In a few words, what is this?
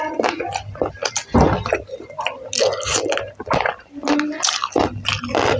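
chewing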